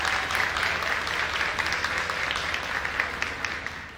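Audience applauding: many hands clapping at once, fading out near the end.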